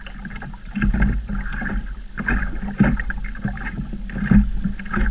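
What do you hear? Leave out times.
Water rushing and slapping against the hull of a small Sabot sailing dinghy under way in choppy water: a steady rush with a constant low rumble and many short, irregular slaps.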